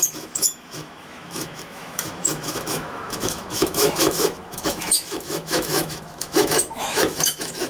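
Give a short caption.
A hand tool sawing through ceiling sheetrock (drywall) in fast back-and-forth scraping strokes, with a few short pauses between runs.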